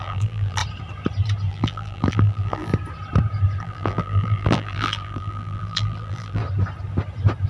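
Small irregular clicks and crackles of a rambutan's rind being torn and peeled by hand, over a faint steady high tone.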